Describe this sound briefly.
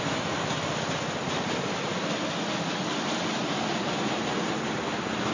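Engine-driven rice thresher with a shaking sieve running steadily: a continuous, even mechanical noise.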